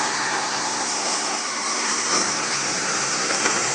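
Off-road 4x4 engine running steadily at an even pitch.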